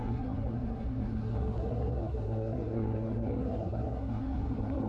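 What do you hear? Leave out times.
Kawasaki Ninja ZX-10R inline-four running at a steady cruise, heard from the rider's seat with wind rumble on the microphone.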